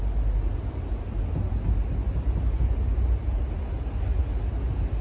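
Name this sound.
wind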